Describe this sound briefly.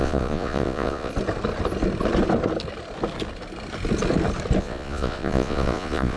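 Santa Cruz Heckler mountain bike descending a rough forest trail: tyres rumbling over the dirt and roots, with constant rattling knocks from the bike as it goes over bumps.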